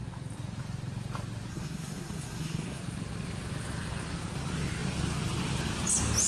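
Baby macaque giving a run of high-pitched, wavering squeals from about five and a half seconds in, over a steady low rumble.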